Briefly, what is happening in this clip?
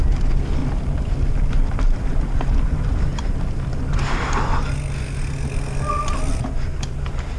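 Heavy wind rumble on the camera microphone and tyre noise from a mountain bike riding a dirt singletrack, with frequent short clicks and rattles from the bike over bumps.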